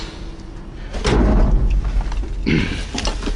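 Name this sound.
dumpster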